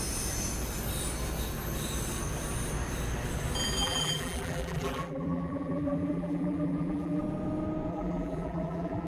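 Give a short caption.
Class 314 electric multiple unit running, its wheels squealing in high-pitched tones over the rumble of the train.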